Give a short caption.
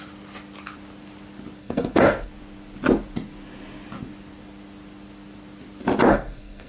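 A woodworking gouge pressed by hand down through the edge of thick leather onto a plastic cutting board, trimming the edge where three glued layers meet. It makes a few short, sharp cutting sounds.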